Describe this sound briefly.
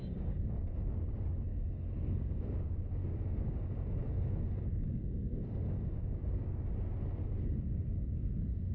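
A 100 cc motorcycle running steadily at cruising speed on the open road, with wind rushing over the microphone.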